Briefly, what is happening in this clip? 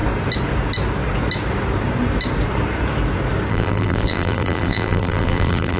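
Short, high key-press beeps from a handheld thermal inkjet printer's touchscreen, one for each letter tapped in with a stylus. About nine beeps come at irregular intervals.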